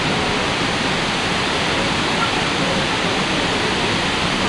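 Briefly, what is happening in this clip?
Steady rush of a waterfall falling close by, an even roar of water with no let-up.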